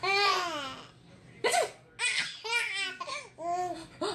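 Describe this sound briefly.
A baby laughing in bursts, with a woman's fake sneeze.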